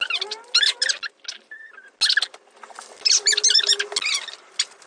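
Short, irregular squeaks and rustles of plastic kit parts being handled and pressed together during assembly.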